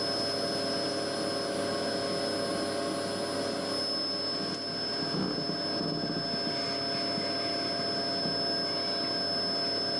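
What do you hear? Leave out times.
Vacuum cleaner running steadily with a high whine as it hoovers up honeybees.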